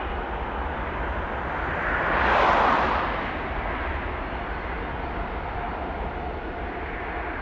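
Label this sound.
jet airliner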